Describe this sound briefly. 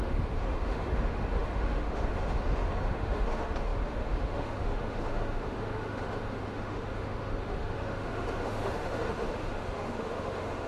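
BMW G310GS's single-cylinder engine running steadily as the motorcycle rides a rough gravel track, with a heavy rushing noise underneath.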